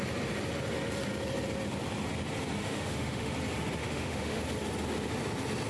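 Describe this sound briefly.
A motor vehicle engine running steadily with a constant low drone.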